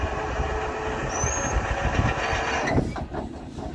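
Freight train cars rolling past, a steady rumble and rattle that drops away sharply about three seconds in.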